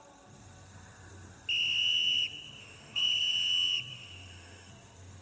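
A whistle blown in two blasts, each a little under a second long and about half a second apart, at a steady high pitch: a whistle signal being demonstrated.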